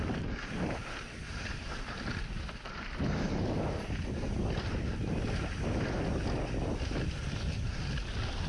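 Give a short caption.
Wind buffeting the camera microphone over the steady rumble and rattle of a mountain bike's tyres and frame on a dirt trail during a fast descent, swelling and easing as the speed changes.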